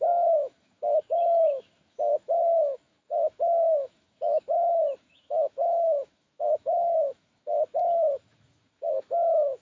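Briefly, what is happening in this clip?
Spotted dove cooing.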